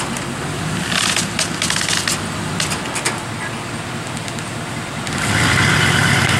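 Pickup truck engine pulling on a stump through a wire-rope cable and snatch blocks. A run of sharp crackling clicks comes about a second in. Near the end the engine rises under load for a couple of seconds, with one sharp snap.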